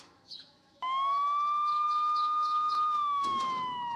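Siren wail cutting in suddenly about a second in: one loud tone that holds steady for about two seconds, then slowly falls in pitch.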